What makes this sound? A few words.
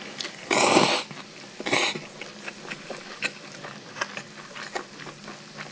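slurping and sizzling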